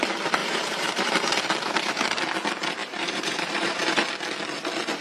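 Fireworks strung in a ladder burning in the sky: a continuous dense crackling and fizzing made of many tiny pops, with a few sharper cracks.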